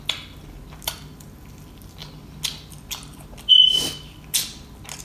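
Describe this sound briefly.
Close-up mouth sounds of a person eating chicken wings: biting meat off the bone and chewing, with scattered wet clicks and smacks.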